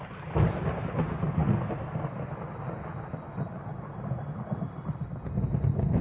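Deep, crackling thunder rumble that swells sharply about half a second in and again near the end.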